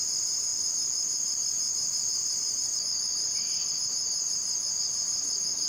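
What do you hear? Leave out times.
A steady, high-pitched chorus of insects trilling without a break.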